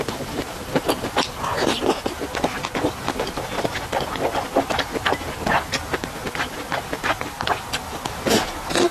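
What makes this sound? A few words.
chewing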